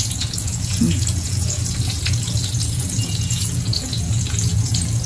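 Ham slices and pork belly sizzling on a grill pan: a steady hiss with fine crackles, over a low steady hum.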